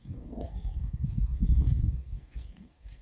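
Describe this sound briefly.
Countryside insect chorus: a steady, high, pulsing trill.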